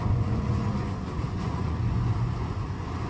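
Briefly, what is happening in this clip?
Heavy rain and wind from a rain-wrapped tornado's outer bands lashing a car, heard from inside the cabin as a loud, steady rush over a low rumble.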